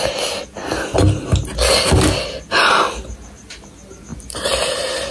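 A woman breathing hard against the burn of extreme chilli, with a couple of soft knocks about a half and one and a half seconds in.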